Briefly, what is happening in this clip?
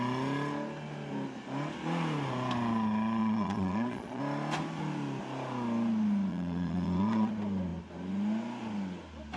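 An off-road 4x4's engine idling steadily.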